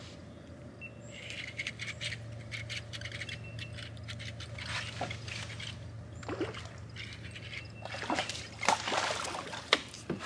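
A hooked panfish splashing at the water's surface as it is reeled up to the boat, with clicks and rustles of handling; the loudest splashes come about halfway through and again near the end. A low steady hum runs underneath.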